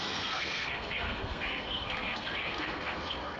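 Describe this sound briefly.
Garden hose spray nozzle spraying water onto a tire and alloy wheel.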